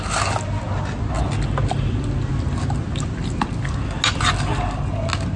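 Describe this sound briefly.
A metal spoon stirring a wet sauce mixture in a stainless steel pot, clinking sharply against the pot several times.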